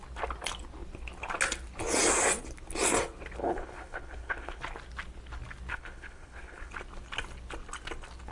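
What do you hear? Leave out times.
Close-miked eating: a person slurping wide Chinese glass noodles and chewing, with many small wet clicks and a few louder slurps spread through.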